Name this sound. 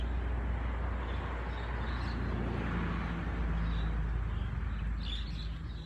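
bird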